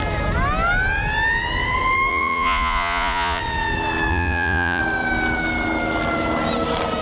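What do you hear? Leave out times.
Emergency vehicle siren wailing: a slowly falling tone.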